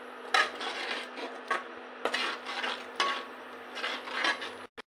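A spoon stirring a thick masala in a metal kadai, scraping and knocking against the pan in irregular strokes, one every half second to second. The yogurt has just gone into the masala and is being stirred hard so it doesn't split. The sound cuts off suddenly near the end.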